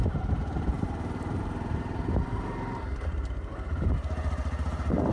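Motorcycle running at riding speed along a dirt track, a loud steady low rumble of engine and road noise, with a couple of brief louder knocks about two and a half and five seconds in.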